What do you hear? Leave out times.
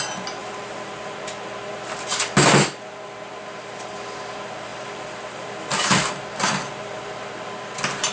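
A few sharp metal knocks over a steady background hum as steel bracket parts are set in place.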